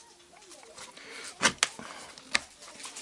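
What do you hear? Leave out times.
Sharp taps of a small hammer on an awl punching holes through a leather knife sheath.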